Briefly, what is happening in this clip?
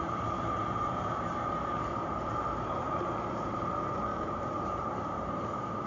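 Steady ambient noise of a covered market arcade, with a continuous high-pitched whine running through it and no distinct events.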